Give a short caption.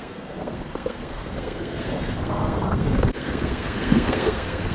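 Wind buffeting the microphone over the wash of the sea.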